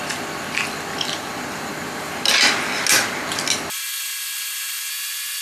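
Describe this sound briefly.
Eating sounds: scattered sharp clinks and scrapes of metal utensils against a frying pan of instant noodles.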